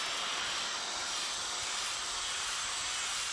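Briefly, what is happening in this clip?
Milwaukee electric variable-speed drill spinning a ball hone in a Ford 4.0 SOHC V6 cylinder bore, de-glazing the wall for new piston rings.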